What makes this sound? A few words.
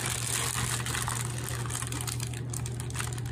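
plastic bag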